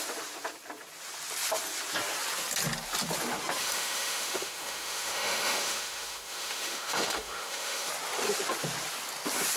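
Clicks, rattles and clunks from a tractor cab with the engine off, as the cab door is handled and swung open; two loud, sharp clunks stand out, about two and a half seconds in and about six and a half seconds in.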